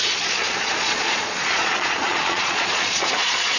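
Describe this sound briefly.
Pet-grooming blow dryers running, a handheld hair dryer together with a hose-fed force dryer, giving a steady rushing of air.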